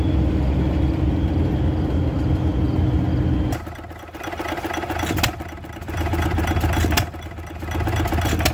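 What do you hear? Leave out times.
Large Cooper-Bessemer stationary gas engine running steadily.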